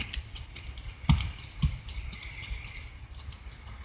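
Steady high chirring of crickets with fine rapid ticks, and two dull low thumps about half a second apart partway through.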